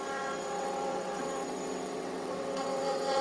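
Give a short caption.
Table-mounted router running at speed.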